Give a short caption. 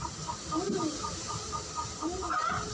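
Chickens clucking.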